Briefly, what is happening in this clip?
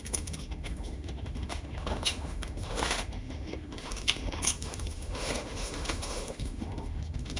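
Close-miked chewing and mouth sounds of eating baked chicken.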